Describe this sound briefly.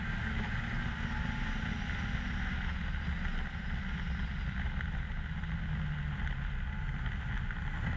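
2014 Ski-Doo MXZ 600 snowmobile engine running steadily at trail speed.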